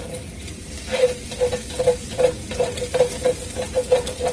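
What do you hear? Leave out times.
Eggs, garlic and onion sizzling in oil in a hot wok while a silicone spatula stirs them.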